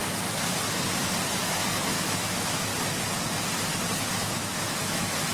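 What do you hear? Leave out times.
Waterfall: heavy water pouring down a rock cliff in several streams, a steady, dense rush of falling water with no breaks.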